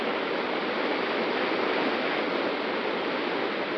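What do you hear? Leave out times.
Steady rushing of air over a camera mounted on the wing of an ASW 19 glider in gliding flight, swelling a little now and then, with a faint steady hum underneath.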